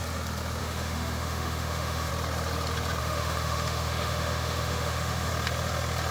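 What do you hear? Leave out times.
Swaraj 744 FE tractor's three-cylinder diesel engine running steadily under load, driving a rotary tiller through flooded paddy mud.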